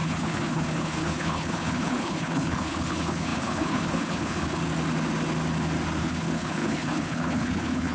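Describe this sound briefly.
Kubota rice combine harvester's diesel engine running steadily at an even speed, a constant low hum.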